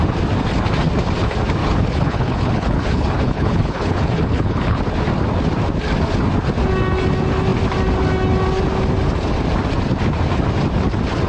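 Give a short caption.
ALCO diesel-electric locomotive running under way, a steady heavy engine and rail noise with wind buffeting the microphone.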